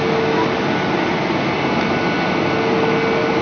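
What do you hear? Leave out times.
Steady in-flight cabin noise of a Boeing 737-800 heard from a window seat: the rush of air past the fuselage blended with the hum of its CFM56-7B turbofan engines.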